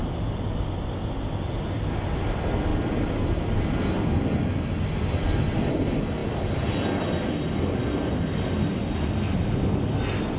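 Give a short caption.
Boeing 737's twin jet engines at takeoff power, a steady roar through the takeoff roll and climb-out.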